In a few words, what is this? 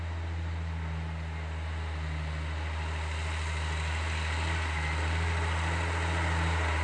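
truck engine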